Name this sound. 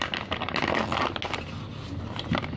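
foil pouch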